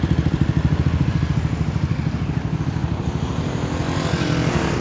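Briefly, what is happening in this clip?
A group of motorcycles, many of them Royal Enfield singles and twins, running at low speed as they roll past, with a steady fast exhaust throb.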